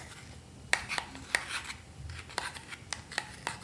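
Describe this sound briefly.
A small metal tool scraping and digging pressed eyeshadow out of a plastic palette: irregular scratchy clicks and scrapes as the cakes of powder crack and crumble.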